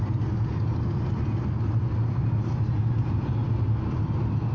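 Steady low drone of road noise inside the cabin of a moving car.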